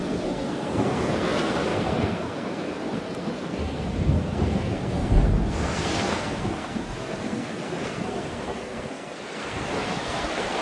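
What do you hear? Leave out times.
Wind buffeting the microphone in uneven gusts over a steady wash of the sea.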